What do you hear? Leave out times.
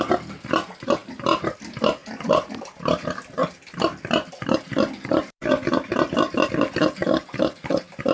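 Domestic pigs grunting.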